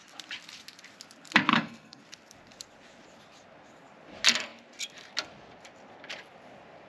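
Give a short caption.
Irregular, sharp clicks and knocks of objects being handled, scattered unevenly.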